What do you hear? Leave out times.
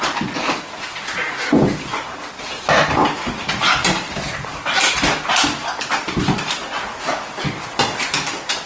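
A Cairn terrier and a flat-coated retriever play-fighting: irregular short dog vocal noises mixed with many sharp clicks and scuffles of claws and bodies on a wooden floor.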